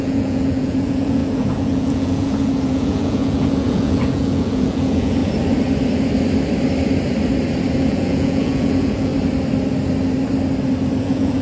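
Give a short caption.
Hyundai crawler excavator's diesel engine running steadily under working load, an even hum that holds the same pitch and level throughout.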